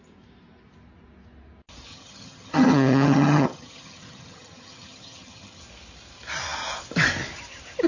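A loud buzzing raspberry, lips blown against a dog's fur, lasting about a second. A few shorter scuffling and vocal sounds follow near the end.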